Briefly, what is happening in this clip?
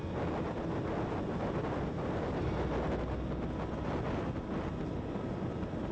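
Loud wind rush buffeting the onboard camera microphone of a Volantex Ranger 757-3 RC plane in flight, with its brushless motor and propeller running underneath.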